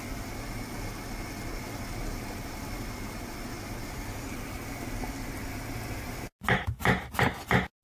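A pot of chicken and bones simmering in water on a gas stove, heard as a faint steady hiss. Near the end come four sharp, loud, slightly ringing knocks in quick succession, about three a second.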